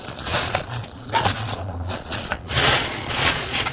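Thin plastic shopping bag rustling and crinkling in irregular bursts as items are handled and pulled out of it, loudest about three seconds in, over a faint steady low hum.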